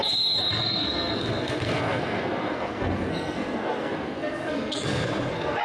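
Volleyball referee's whistle, one steady high blast of about a second and a half, signalling the serve, over crowd chatter in a large gym. Near the end a volleyball is struck with a sharp smack.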